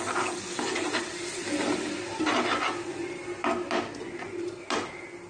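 Slotted metal spatula stirring and scraping a sizzling onion-tomato masala in a frying pan, with a few sharp knocks of the spatula against the pan, the loudest about three and a half and four and a half seconds in.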